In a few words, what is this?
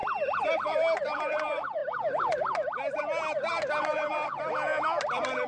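siren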